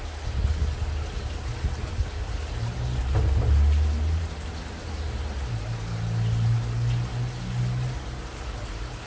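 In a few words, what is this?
water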